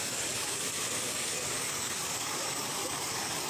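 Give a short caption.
A tall jet of water gushing up out of the ground and splashing down onto the earth: a steady, unbroken rushing.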